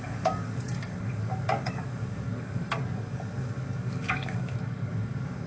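Metal slotted skimmer clinking against a saucepan of frying oil about five times, a second or so apart, over a steady low hum.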